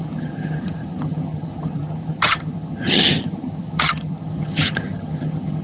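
Canon EOS R camera shutter firing twice, about a second and a half apart, each shot a sharp double click. A soft rustle comes between them, over a near-silent background.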